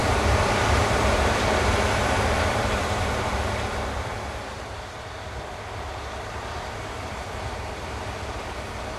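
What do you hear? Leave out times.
Claas Lexion 8700 combine harvester running while harvesting rice: a steady engine drone with the hum of the threshing machinery.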